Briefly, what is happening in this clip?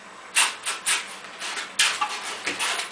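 Irregular clicks, taps and rubbing scrapes of painting tools being handled.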